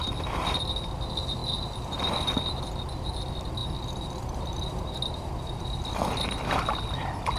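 Wind rumbling on the microphone under a faint, steady high-pitched whine, with a few short rustles and scrapes of handling at an ice-fishing hole as a hooked rainbow trout is brought up through it: a burst at the start, one about two and a half seconds in and one about six and a half seconds in.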